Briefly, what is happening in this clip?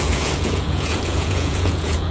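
Clear plastic bag around a hardcover comic book crinkling and rustling as the book is handled and slid back onto a shelf.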